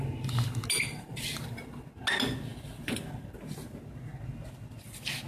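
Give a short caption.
Metal objects clinking and knocking.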